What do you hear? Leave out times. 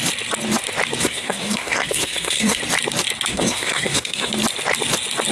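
Cannondale mountain bike rattling over a rough track, picked up by a camera mounted on the bike: frequent sharp clicks and knocks from the chain and frame over a steady hiss.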